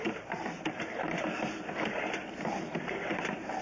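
Drain-inspection camera push rod being fed along a sewer, its reel and cable making irregular clicks and knocks.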